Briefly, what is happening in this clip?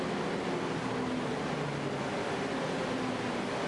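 Cummins ISL9 inline-six diesel engine of a Gillig Low Floor transit bus running under way, heard from inside the passenger cabin as a steady drone mixed with road noise.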